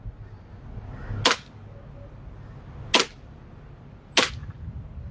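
JWC gas blowback airsoft pistol firing single shots on semi-automatic: three sharp cracks well over a second apart, with a fourth right at the end.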